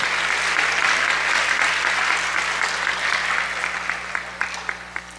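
Audience applauding, with distinct claps at an even beat of about four a second, dying away toward the end.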